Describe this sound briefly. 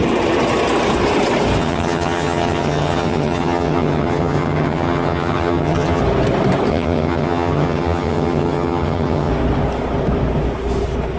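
DAF XF 460 truck's diesel engine idling steadily.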